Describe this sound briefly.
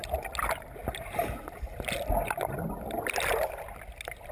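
Water splashing and gurgling around a kayak being paddled, in irregular surges, heard through a camera mounted at the waterline that dips in and out of the water.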